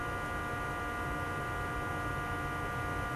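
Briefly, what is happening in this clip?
Steady electrical hum with hiss: several fixed tones held unchanged, like mains hum or electrical interference in the recording.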